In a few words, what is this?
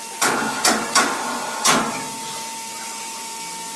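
sawmill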